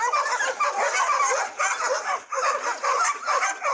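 Many dogs barking and yipping at once in a continuous, overlapping chorus.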